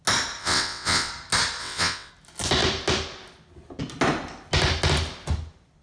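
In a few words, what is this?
hammer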